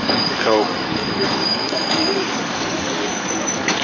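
A long, high, steady squeal of tram wheels on the rails, shifting to a slightly higher pitch about halfway through, over the hubbub of a busy street with a sharp click near the end.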